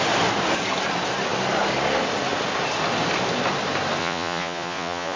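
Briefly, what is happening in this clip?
Steady hiss-like wash of busy night-market street noise, with no single sound standing out.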